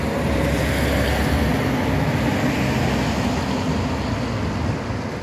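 A tram rolling away on its tracks, its low rumble fading, under a steady rushing hiss that slowly dies down.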